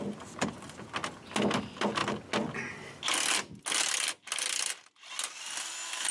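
Cordless impact driver hammering on an 18 mm wheel hub bolt in three short, loud bursts, then a longer, quieter run near the end. Metal clicks and knocks come before the bursts.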